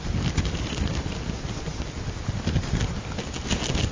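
Soft, irregular patting of a damp makeup sponge (Beauty Blender) dabbing concealer onto the skin under the eye, faint over a low room hum.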